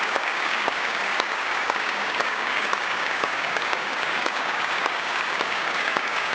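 Audience applause, dense and steady, with single sharper claps standing out from the crowd.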